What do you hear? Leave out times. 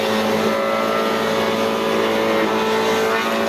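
Combination planer-thicknesser running continuously, its motor and spinning cutterhead giving a steady hum with several held tones as timber boards are fed through and planed.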